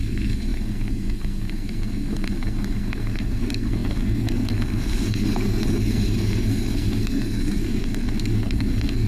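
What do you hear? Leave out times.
Automatic drive-through car wash in operation: water spraying and rotating brushes working over the car. A steady low rumble runs under many sharp spatters and ticks of water hitting close by.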